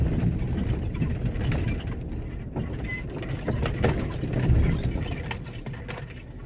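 Vehicle cabin noise while driving slowly on a rough dirt track: a low engine and tyre rumble with scattered bumps and rattles, growing quieter over the last couple of seconds.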